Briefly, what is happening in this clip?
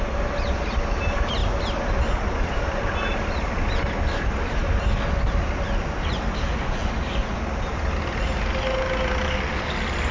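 Steady low outdoor rumble with a faint hum that slowly sinks in pitch.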